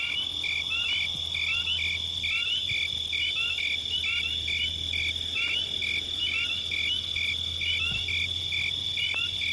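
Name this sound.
insect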